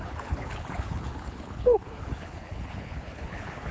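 Sea water sloshing and small waves washing around a person standing in the shallows, close to the microphone. A short breathy "whew" about two seconds in.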